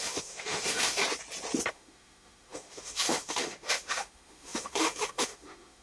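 A small pet scrabbling about inside a cardboard box, making irregular bursts of scratching and rustling on the cardboard and paper, with short pauses between them.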